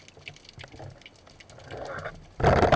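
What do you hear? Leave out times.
Underwater water noise around a diver's camera.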